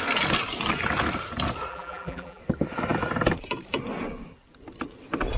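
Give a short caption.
Fish landing net lifted out of the water into a kayak.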